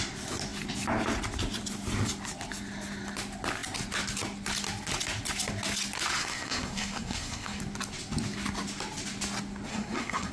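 Oracle cards being shuffled by hand: a run of quick, soft clicks and slaps of card against card, busiest in the middle.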